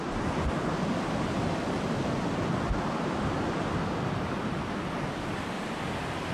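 Steady rushing noise of a creek and wind on the microphone, with two soft low bumps from the camera being handled against a jacket.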